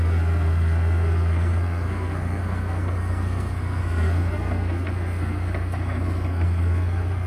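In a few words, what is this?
bulldozer engine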